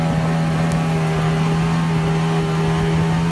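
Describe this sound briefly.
Boat's engine running steadily at speed, a loud, even drone over the rush of water along the hull.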